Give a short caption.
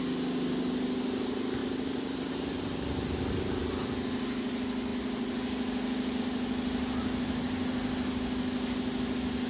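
Paint spray gun hissing as air and paint are sprayed, over the steady hum of a running air compressor.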